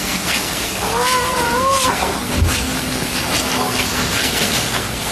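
A young child's short wordless cry about one and a half seconds in, rising and falling, and a rising squeal starting right at the end; between them faint crunching steps in snow and one low thump.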